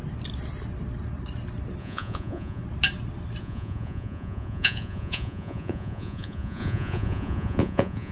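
A handful of light clinks and knocks of tableware and an aluminium soda can being handled and set down, the sharpest a quick double knock near the end, over a steady low hum.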